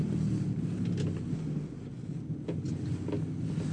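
Vehicle engine running steadily with a low hum, with a few light clicks and taps over it.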